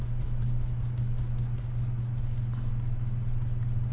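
Steady low electrical hum from the recording setup, with faint scratchy rubbing over it as the pointer is worked across the desk.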